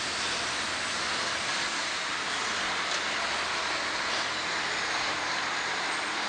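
Vehicle driving slowly, a steady rushing noise over a low hum, with no sharp knocks or impacts.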